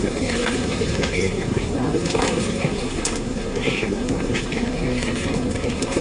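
Two people quietly chewing hamburgers, with faint wet clicks and wrapper-like rustles now and then, over a steady low hum.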